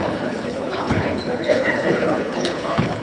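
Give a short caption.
A basketball bouncing a few times on a gym's wooden floor, the thuds spaced unevenly, with voices chattering in the hall.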